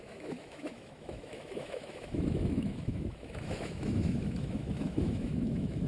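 Hooked bluefish thrashing and splashing at the water's surface beside the rocks. About two and a half seconds in, a loud low rumble takes over.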